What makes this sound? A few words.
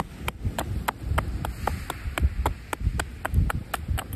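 tapping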